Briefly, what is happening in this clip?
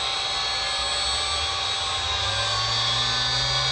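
DIY CNC router spindle motor speeding up in steps toward its 24,000 RPM top speed.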